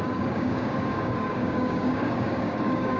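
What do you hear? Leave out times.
Air rowing machine's fan flywheel whooshing steadily as it is rowed, with a faint steady whine over the rush of air.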